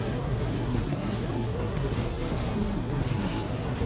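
Boat under way at sea: a steady engine drone under wind buffeting the microphone and water rushing past the hull.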